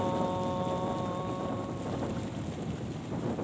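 A small boat running across open water, with a steady rush of engine and water noise and wind buffeting the microphone. A held pitched tone sounds over it and fades out about one and a half seconds in.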